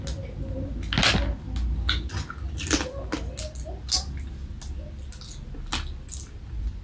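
Eating crayfish and snails by hand: a run of shell clicks and cracks with chewing and mouth sounds, the loudest a sharp crack about a second in.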